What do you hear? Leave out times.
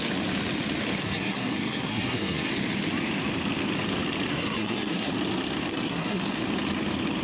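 Motorcycle engines running steadily in a continuous loud drone, with no breaks or clear pass-bys.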